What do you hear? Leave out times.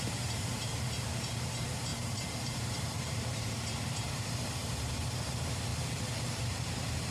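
Approaching freight train's diesel locomotives giving a steady low rumble from down the line.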